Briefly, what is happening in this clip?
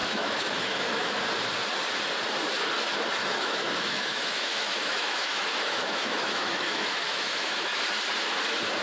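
Ultra-high-pressure water jet at 1200 bar from an automatic pipe-cleaning head, blasting continuously with a loud, steady hiss.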